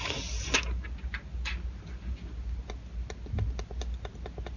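A short rustle of handling, then quick small clicks, several a second, starting about three seconds in: the iPhone 6s Plus home button being pressed over and over to check that it clicks properly.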